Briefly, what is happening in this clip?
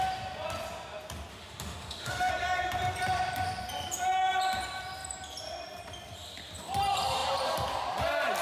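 Basketball game on an indoor court: the ball thumping as it is dribbled on the hard floor, sneakers squeaking, and players and spectators calling out, echoing in the large hall.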